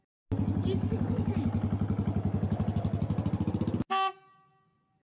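A short bright chime that rings and fades, then a motorcycle engine running at a steady idle with an even, fast throbbing beat for about three and a half seconds, cut off abruptly, followed by a second ringing chime.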